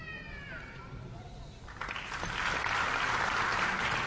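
Audience applauding, starting about halfway through and growing louder. Before it comes a brief, faint high-pitched tone that dips in pitch as it fades.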